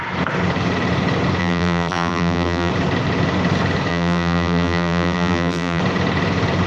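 Steady mechanical hum and hiss of kitchen machinery, with a faint high whine. A few short knocks of a knife cutting through fruit onto a wooden cutting board stand out over it.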